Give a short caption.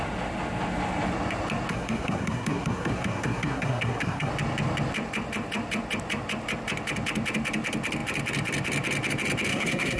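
Hafco TM-1740G metal lathe turning a rusty pin spacer.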